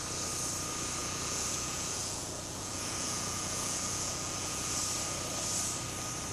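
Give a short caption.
A motor running steadily: a low hum with a constant high-pitched whine over it.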